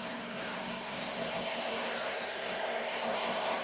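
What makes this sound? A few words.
drone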